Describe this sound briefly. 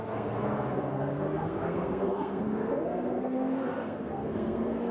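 Several rallycross cars' engines revving hard, their notes rising and dropping with gear changes and overlapping one another.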